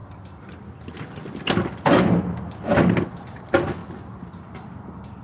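A wheeled cart being rolled and shoved into place beside the stopped sawmill: four short scraping, rumbling noises about one and a half to three and a half seconds in.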